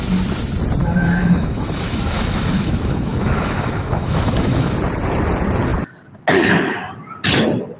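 Steady background hiss that cuts off abruptly about five and a half seconds in, then a person coughing twice, about a second apart, the first cough the loudest sound.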